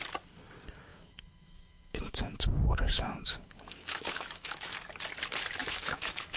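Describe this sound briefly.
Thin plastic water bottles squeezed and shaken close to the microphone: dense crinkling and crackling of the plastic, with water sloshing inside.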